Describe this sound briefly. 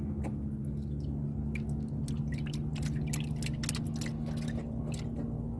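Irregular small wet clicks and squishes of hands working a freshly caught fish and its hook, over a steady low hum.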